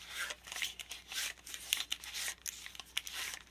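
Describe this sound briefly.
ELMO 8-V clockwork 8mm cine camera being handled while a film spool is fitted, with scattered clicks and knocks.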